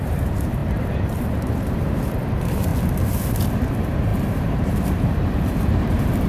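Wind buffeting the microphone as a steady low rumble, with dry grass and brush rustling and crunching underfoot as the camera holder walks.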